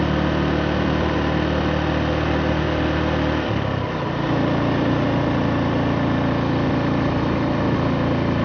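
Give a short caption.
Motorbike engine running steadily while riding, over wind and road noise.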